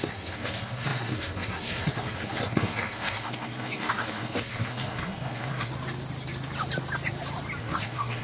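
A large flock of broiler chickens clucking and peeping, with many short calls overlapping throughout.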